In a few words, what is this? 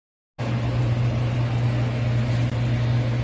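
machine hum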